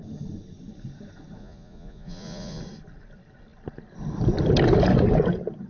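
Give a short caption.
Scuba diver breathing through a regulator underwater.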